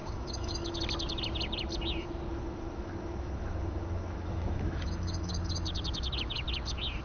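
A songbird singing two phrases, each a rapid series of high notes that drops in pitch toward the end, one near the start and one about four and a half seconds in, over a low rumble.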